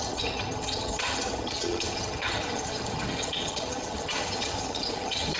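Floured beef browning in cooking oil in a heavy stainless steel pot, a steady sizzle broken by irregular sharp clicks and pops. The oil is not yet very hot.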